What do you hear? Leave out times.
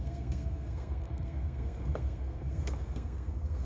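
Ride noise inside a GT6NU low-floor tram running along the track: a steady low rumble with scattered clicks and knocks.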